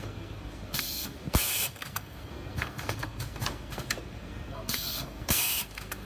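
Automatic Type-C USB cable soldering machine running: a steady machine hum with frequent small mechanical clicks. Twice, about four seconds apart, comes a pair of short, loud compressed-air hisses from its pneumatic cylinders and valves.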